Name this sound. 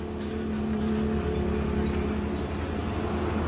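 engine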